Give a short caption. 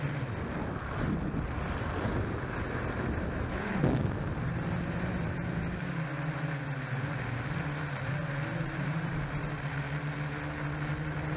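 Small quadcopter's motors and propellers whining steadily, heard close up from the camera mounted on the craft.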